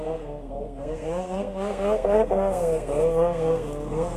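Snowmobile engine running close to the microphone, its pitch wavering up and down with the throttle and climbing about halfway through.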